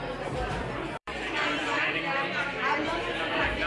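Several women talking and chattering at once in a busy room. The sound drops out completely for an instant about a second in.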